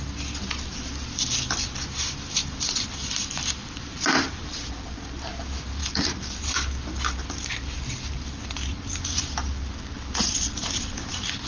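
Satin ribbon rustling and crinkling as fingers fold and press it around a plastic headband, with scattered small clicks and one sharper click a little under four and a half seconds in.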